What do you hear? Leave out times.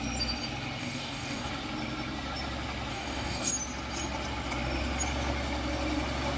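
Heavy diesel construction machinery running steadily.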